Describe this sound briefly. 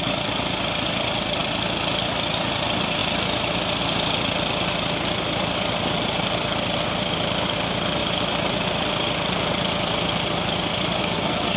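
Massey Ferguson tractor's diesel engine running steadily under load as it drives a tube-well pump through a wooden pulley, with water gushing from the pump's outlet pipe into a brick tank.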